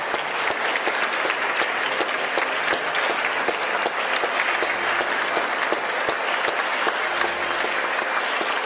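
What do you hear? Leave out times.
Congregation applauding: many people clapping at once in a steady, sustained round of applause.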